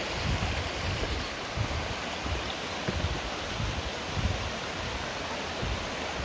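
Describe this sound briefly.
Shallow stream running over rocks, a steady wash of water.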